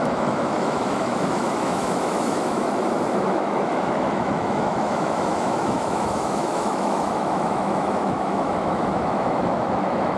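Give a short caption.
Keihan 8000-series limited express passing through the station at high speed without stopping.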